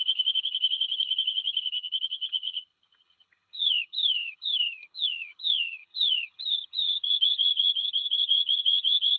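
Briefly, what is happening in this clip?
A recorded canary singing: long, rapid trills of short chirping notes.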